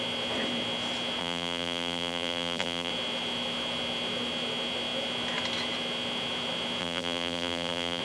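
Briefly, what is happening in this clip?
Steady electrical hum with a thin high whine over it and a few faint ticks.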